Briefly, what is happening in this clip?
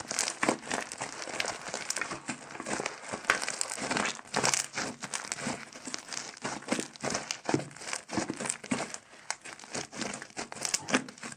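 Fluffy dish-soap slime squeezed, kneaded and stretched by hand, giving dense crackling clicks.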